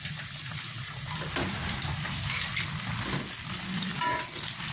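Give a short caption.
Battered banana pieces deep-frying in hot oil in a wok.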